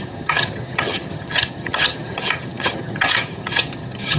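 Irregular light clicks and taps, roughly two a second, from plastic and metal parts of an airsoft rifle's lower receiver and pistol grip being handled as an Allen key is worked in the grip screw.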